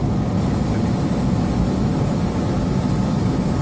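Steady low rumble inside a semi-truck cab cruising at highway speed: the diesel engine and tyre and road noise.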